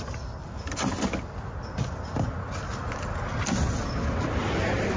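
Items being handled and packed in a wagon of bagged food and bottled water: a sharp knock about a second in and another after three and a half seconds, a softer one between, with some rustling of plastic bags and cardboard, over a low steady rumble.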